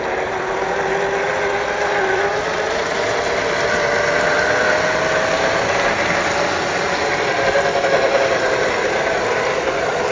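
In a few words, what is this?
RC car motor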